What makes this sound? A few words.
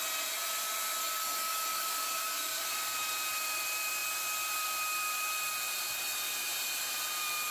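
chainsaw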